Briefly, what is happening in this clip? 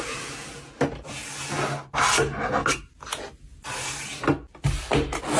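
Hands placing pens, markers and sticky notes into wooden desk drawers: a string of sharp clicks and knocks of plastic on wood, with rubbing and sliding swishes between them.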